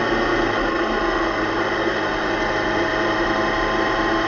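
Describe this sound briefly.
Suzuki GSX-R600 inline-four engine running on track.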